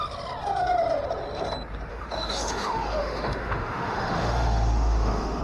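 Team Associated DR10 electric RC drag car's drivetrain whining and falling in pitch as the car slows, with the slipper clutch slipping and "screamin". A low rumble swells and is loudest about four and a half seconds in.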